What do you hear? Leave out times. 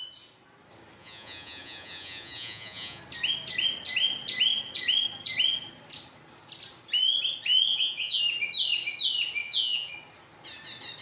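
A caged wambi songbird singing in long rolling runs: phrases of rapid, ringing notes repeated in quick series, with brief pauses between phrases.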